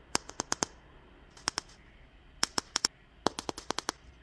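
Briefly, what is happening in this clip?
Long fingernails tapping on a hard plastic toy capsule ball.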